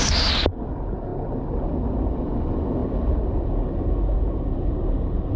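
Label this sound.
water slide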